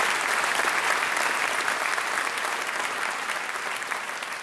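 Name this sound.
applause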